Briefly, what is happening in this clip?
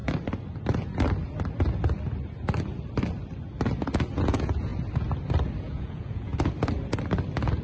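Aerial fireworks display.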